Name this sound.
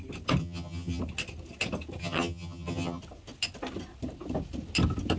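hand tools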